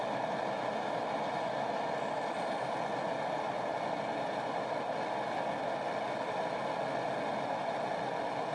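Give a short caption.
Gas blowtorch flame burning steadily with an even rushing hiss, heating lead until it melts for casting.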